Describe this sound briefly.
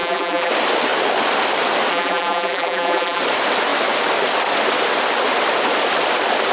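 Shallow rocky stream flowing and splashing over small stones and low cascades, a steady, even water sound.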